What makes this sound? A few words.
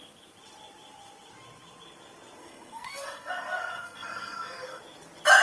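water splashing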